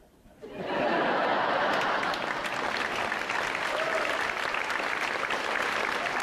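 Audience applause that starts about half a second in after a brief hush and keeps going, dense and steady.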